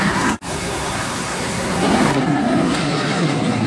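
Intamin stand-up roller coaster train running along its steel track: a steady rushing roar with thin high tones drifting over it. The sound drops out for an instant about half a second in.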